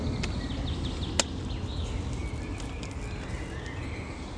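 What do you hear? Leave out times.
Wild birds singing and chirping, with many short high calls and falling whistles over a steady outdoor hum.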